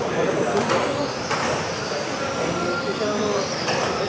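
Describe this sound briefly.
Electric RC touring cars racing: their motors whine high, rising and falling over and over as the cars accelerate and brake. Background chatter runs underneath, with a few sharp knocks.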